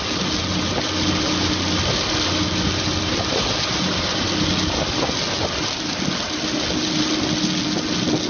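Pegson 1200 x 450 tracked jaw crusher running: a steady drone from its CAT 3306 diesel engine under the hiss and patter of crushed stone pouring off the discharge conveyor onto the stockpile.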